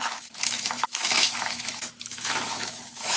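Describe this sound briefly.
Hands crushing and crumbling dyed chalk blocks into powder.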